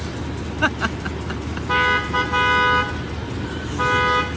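Car horn honking three times: two honks in quick succession about two seconds in, then one more about four seconds in, over steady street noise.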